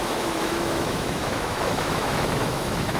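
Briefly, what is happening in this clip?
Honda CBR600F3 sport bike's inline-four engine running at speed.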